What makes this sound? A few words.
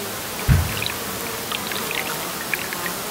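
insect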